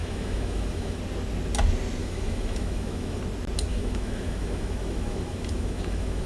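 Computer mouse clicking: about half a dozen scattered, separate clicks, the loudest about one and a half seconds in, over a steady low hum.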